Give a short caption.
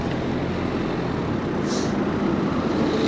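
Kaabo Wolf King GT electric scooter on the move: a steady rush of wind and tyre noise.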